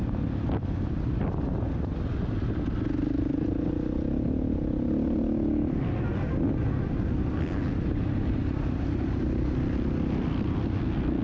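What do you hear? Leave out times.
Husqvarna FC 450's single-cylinder four-stroke engine being ridden hard on a motocross track, its pitch rising and falling again and again as the rider works the throttle and gears.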